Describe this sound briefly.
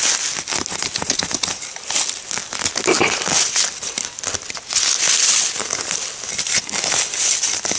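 Dry fallen leaves and loose soil rustling and crackling close to the microphone, with many irregular sharp clicks, as a freshly dug spot in the leaf litter is searched.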